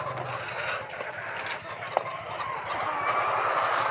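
A flock of 21-week-old laying hens clucking and calling in their cages, a steady busy background of many birds, with one sharp click a little past two seconds in.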